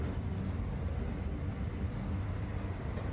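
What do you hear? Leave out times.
Freight train of empty hopper wagons rolling past on curved track, a steady loud rumble of wheels on rail.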